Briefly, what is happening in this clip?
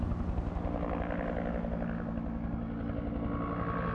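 A fire vehicle's siren wailing as a pickup drives past.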